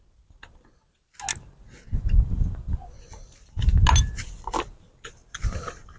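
A Farmall Cub distributor cap and its spark plug wires being handled and worked loose, with scattered small clicks and a sharp click about four seconds in, over patches of low rumble.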